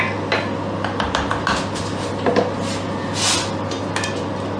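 Sliced potatoes being scraped out of a steel saucepan into a baking dish: a few light taps and clicks of utensil on pan, and a brief scrape about three and a half seconds in.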